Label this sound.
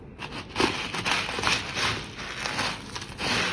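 cat litter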